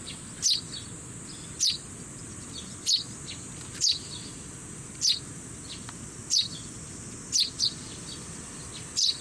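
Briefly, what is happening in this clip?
Fledgling Eurasian tree sparrow chirping.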